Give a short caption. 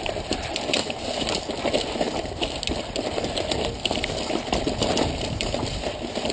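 Mountain bike riding slowly over loose rock: tyres crunching on stones, with the bike's chain and frame rattling in many small irregular clicks and knocks.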